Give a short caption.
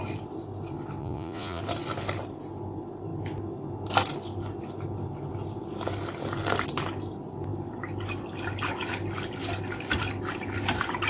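Milk being poured into a stainless steel pot over egg yolks, sugar and starch, splashing and trickling, with a few sharp knocks along the way.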